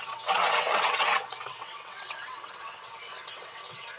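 A hand stirs fresh green mussels in a basin of water: a splashing rush of water and shells for about the first second and a half, then quieter, scattered clicks of shells knocking together.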